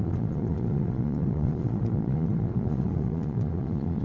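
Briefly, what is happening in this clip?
Steady road noise inside a moving car's cabin: the engine's low rumble and the tyres on a wet road.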